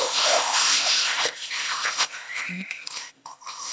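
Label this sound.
canvas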